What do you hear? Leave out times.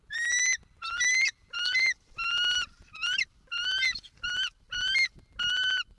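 Bald eagle calling: a few short notes.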